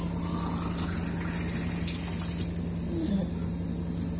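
Wall-mounted kitchen water purifier running: a steady hum from its pump while water runs from its tap into a bottle, rising in pitch as the bottle fills over the first second or two.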